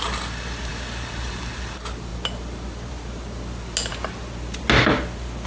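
Metal spoons clinking against an aluminium saucepan as sugar is spooned in: a few light clicks, then one sharp, ringing clink about four and a half seconds in.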